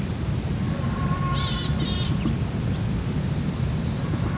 Wigierski Park Narodowy, Piertanie, Krasnopol, Polen - Piertanie, Wigierski Park Narodowy, Suwałki - woodpecker near a clearing
Piertanie, Wigierski Park Narodowy, Suwałki - woodpecker near a clearing. Forest ambience, birds and crickets. [I used Olympus LS-11 for recording]